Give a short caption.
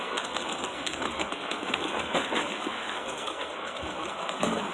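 LGB G-scale model train running on its track, heard from on board: a steady rolling rattle full of fine clicking from the wheels on the rail joints, with a faint wavering motor whine.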